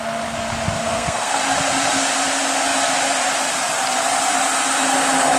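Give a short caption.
Electric jet drive of a home-built jet kayak, a steady high whine over a hiss of spray, growing louder as the kayak comes closer.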